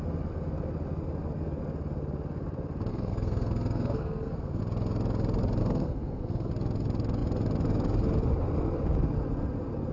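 Baja 200 mini bike engine running while riding. The revs pick up about two and a half seconds in, then rise and fall as it rides on.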